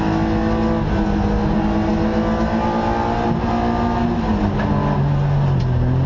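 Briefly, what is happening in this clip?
Race car engine heard from inside the cockpit, pulling hard through the gears: its pitch climbs in long sweeps and drops back at each upshift.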